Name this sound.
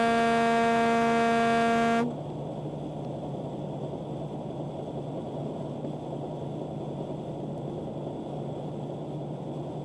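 air horn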